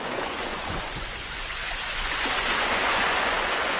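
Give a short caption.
Ocean surf.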